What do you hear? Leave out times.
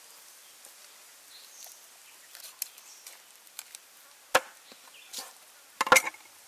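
Knife chopping raw duck on a wooden board.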